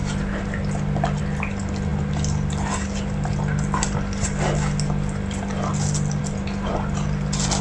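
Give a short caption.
Siberian husky puppy licking and biting into a juicy watermelon slice: faint, scattered wet smacks and crunches over a low steady hum.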